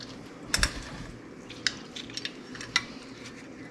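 Hand-held metal citrus press clicking and knocking against a stainless steel bowl as half a lime is squeezed: four sharp clicks about a second apart, the second with a dull thud.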